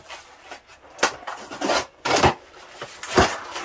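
Cardboard LP mailer being opened by hand with scissors: rustling and scraping of the cardboard flaps and insert, with several short sharp knocks, the loudest a little before the end.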